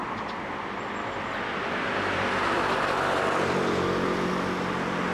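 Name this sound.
road traffic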